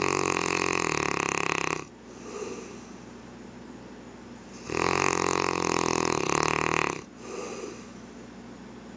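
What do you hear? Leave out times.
A sleeping mastiff snoring.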